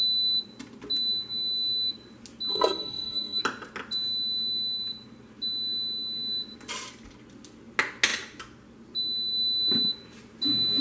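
Cuisinart compact bread machine sounding its add-ingredient alert during the second knead: a high, steady beep about a second long, repeated over and over with a short pause in the middle. A few sharp knocks and clatters come as the lid is opened and the cheese is tipped in.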